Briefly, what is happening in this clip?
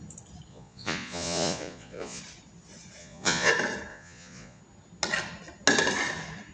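Eating sounds: a spoon clinking and scraping on a ceramic plate with chewing, as short irregular clicks and scrapes.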